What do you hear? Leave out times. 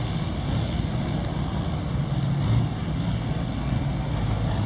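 Long-tail boat engines running close by in a steady drone, over the wash of choppy river water.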